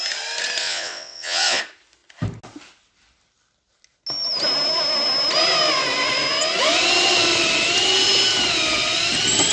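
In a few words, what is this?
cordless drill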